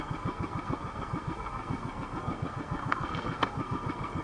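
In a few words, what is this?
boat engine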